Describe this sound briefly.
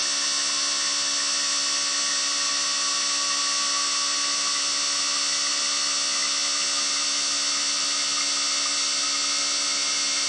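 Four fuel injectors on a flow-test bench pulsing rapidly together, a steady high-pitched buzz with the hiss of their spray, as they fill graduated cylinders with test fluid.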